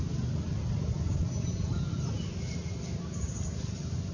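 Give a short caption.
Steady low rumble of outdoor background noise, with a few brief high chirps and thin whistled notes over it.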